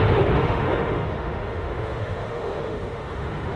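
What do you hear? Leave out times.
Eurofighter Typhoon's twin jet engines in afterburner, a broad jet roar that swells and fades in several waves as the fighter manoeuvres.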